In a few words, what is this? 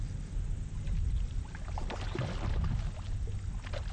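fish splashing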